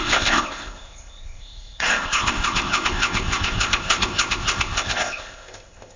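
Suzuki Volusia's 805 cc V-twin being cranked on its electric starter in a cold start after sitting all winter, turning over without catching. There are two bursts of cranking: a short one that stops just under a second in and a longer one of about three seconds that starts about two seconds in.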